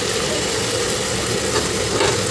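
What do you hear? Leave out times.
Khutora (amaranth) greens sizzling in hot oil and spice paste in a pan as they are stirred.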